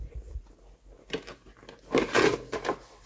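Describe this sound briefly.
Hands handling a hard plastic shell-shaped mermaid playset case: fingers rubbing, scraping and tapping over its ridged surface, with sharp plastic clicks as the pink latch is worked and the case is pried open.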